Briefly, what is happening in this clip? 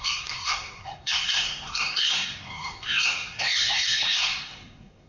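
Indian ringneck parakeet whistling.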